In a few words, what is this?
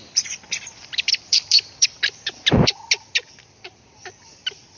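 animal calls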